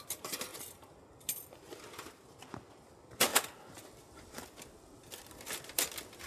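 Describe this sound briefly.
Thin titanium panels of a folding wood stove clinking, tapping and scraping against one another as they are slotted together, in irregular sharp metallic knocks with short rubs between.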